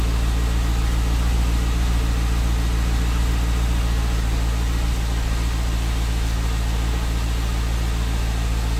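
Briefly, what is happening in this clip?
Stock exhaust of a 2005 Cadillac CTS-V's LS6 small-block V8 idling steadily after a cold start.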